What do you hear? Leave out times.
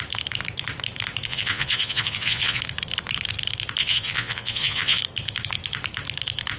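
Fast, continuous typing on a SingaKBD Unikorn R2.2 mechanical keyboard with lubed Cherry MX Black Hyperglide linear switches, an aluminium plate and GMK keycaps.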